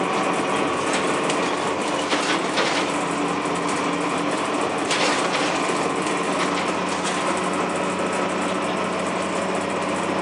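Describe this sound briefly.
Cabin of a 2002 Blue Bird CS transit bus under way: the Cummins ISC diesel and Allison B400R transmission running with a steady drone and a few held tones, over rattling from the body and fittings.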